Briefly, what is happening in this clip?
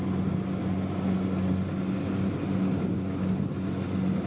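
Kubota DC70 Plus rice combine harvester working, its diesel engine and threshing machinery running steadily under load in a constant drone.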